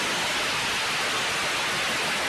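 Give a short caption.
A long string of firecrackers going off nonstop, the bangs so rapid that they merge into one loud, steady crackling din.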